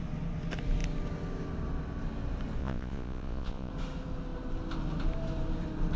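Heuliez GX 127 city bus engine idling at a stop: a steady low rumble, a little louder at first, with a few light clicks over it.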